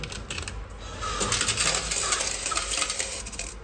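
Coin-change machine paying out smaller coins in exchange for a 2-euro coin: a few clicks, then a rapid clatter of coins falling into the metal return tray for about two and a half seconds.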